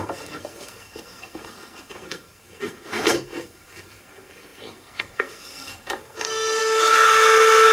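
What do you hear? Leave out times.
A few light knocks of plywood being handled.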